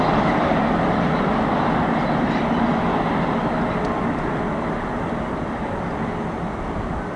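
Heavy freight train running away on the climb, the rumble of the wagons' wheels on the rails together with the Taurus electric locomotive pushing at its rear, fading steadily as it recedes.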